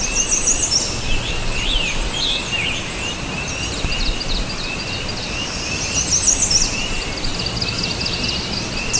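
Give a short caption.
Outdoor ambience of songbirds chirping and calling, with a few rapid high trills, over a steady low rushing background.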